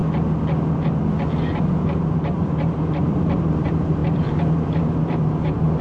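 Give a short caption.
Car cabin at expressway cruising speed: a steady engine drone with road and tyre noise.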